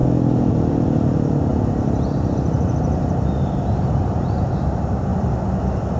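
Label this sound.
siren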